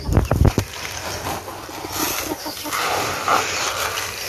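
Hands stirring granular NPK and SSP fertilizer mixed with powder in a plastic tub: a few dull thumps about half a second in, then a steady gritty rustle and scrape of the granules being turned over.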